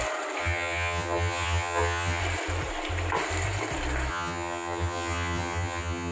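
A spoon stirs a thick potato and brinjal curry in a pan over a steady sizzle. The spoon clinks against the pan a few times, loudest about three seconds in.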